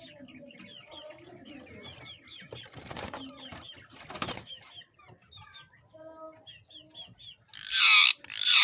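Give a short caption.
Rose-ringed parakeet calling.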